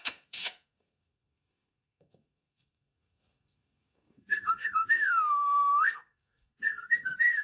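A person making a quick run of about eight sharp mouth clicks, then whistling twice: a warbling whistle that slides down and holds, and a shorter warbling one near the end. These are calls to get the puppies' attention.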